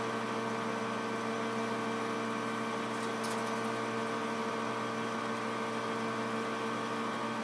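Metal lathe running steadily with a constant motor and gear whine as it turns a 1018 steel bar down to size.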